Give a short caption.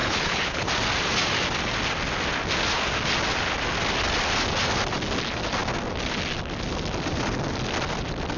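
Heavy wind buffeting on the microphone of a camera held out of the window of a moving steam-hauled train.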